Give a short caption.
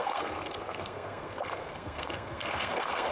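Water splashing and sloshing in quick, irregular bursts.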